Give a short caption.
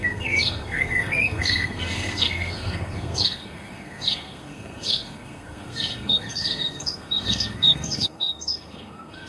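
Garden songbirds singing and calling.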